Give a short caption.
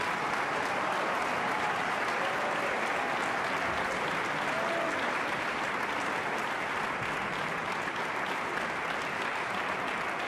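A large theatre audience applauding steadily and at length, with scattered voices calling out from the crowd.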